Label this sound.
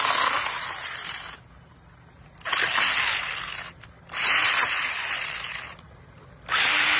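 pruning saw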